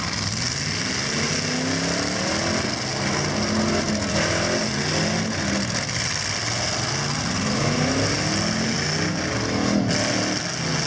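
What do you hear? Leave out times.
Several V8 demolition-derby trucks revving hard together, their engine notes repeatedly rising and falling as they accelerate, spin their tyres and back up, with a few sharp knocks among them.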